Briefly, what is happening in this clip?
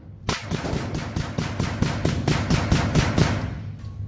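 Suppressed Uzi submachine gun firing one shot.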